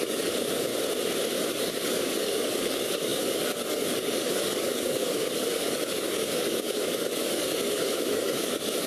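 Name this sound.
plasma cutter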